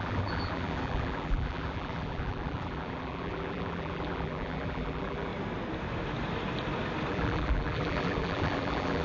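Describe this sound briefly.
Steady road traffic: cars, vans and diesel lorries passing.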